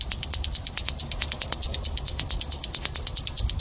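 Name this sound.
clackers toy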